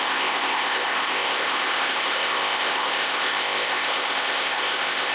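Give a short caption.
Gas blowtorch flame hissing steadily while played against a wooden board.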